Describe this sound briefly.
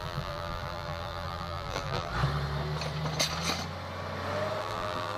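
Claas Ares 620 RZ tractor's John Deere six-cylinder diesel running steadily under plough load, with a higher whine that rises and falls in pitch.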